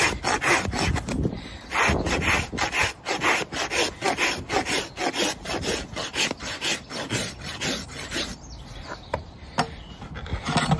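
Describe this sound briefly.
A farrier's rasp drawn back and forth in rapid strokes across a horse's hoof, filing down the horn of the sole and wall to level the foot during a trim.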